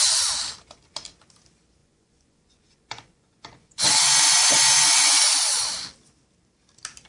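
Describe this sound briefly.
Ryobi power drill-driver backing out the screws that hold a circuit board.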